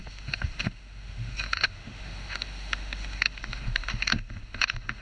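Sportfishing boat under way: a steady low rumble of the engine and rushing water, broken by many irregular sharp knocks and clicks.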